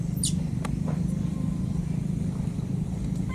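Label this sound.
monkey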